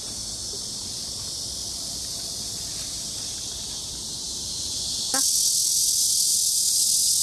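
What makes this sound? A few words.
insects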